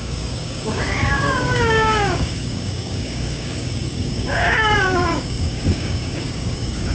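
A domestic cat meowing twice, each meow a drawn-out call falling in pitch, the first about a second in and the second around the middle.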